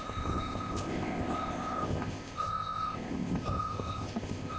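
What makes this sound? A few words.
reversing alarm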